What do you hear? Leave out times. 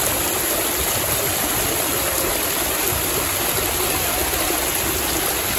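Waterfall.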